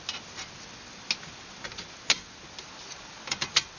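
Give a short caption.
Black perforated metal camp-table panels being handled and fitted together.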